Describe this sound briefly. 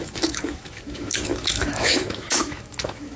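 Close-miked ASMR eating sounds of a person chewing amala with ewedu and gbegiri soup: irregular mouth clicks and smacks come thick and fast.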